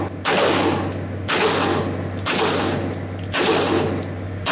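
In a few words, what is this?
rifle gunshot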